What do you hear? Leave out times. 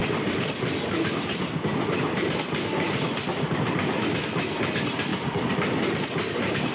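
Passenger coaches of an express train running past at speed: a steady, loud noise of wheels on the rails.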